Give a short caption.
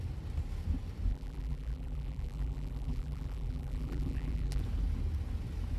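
Car cabin noise while driving on a rain-wet highway: a steady low rumble of road and engine with an even hiss over it.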